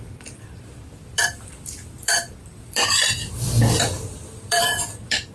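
Metal spoon clinking and scraping against ceramic bowls and plates in a handful of short, separate strikes.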